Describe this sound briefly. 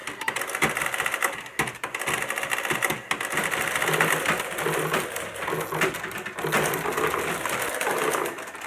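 Printing adding machines clattering as their keys are punched and the paper tape prints, a fast, uneven mechanical rattle.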